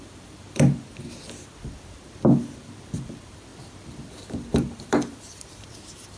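About six light knocks and clicks as turned wooden slimline pens are pushed into and pulled out of wooden log-slice pen stands and the stands are shifted on a wooden table. The two loudest come about one and two and a half seconds in.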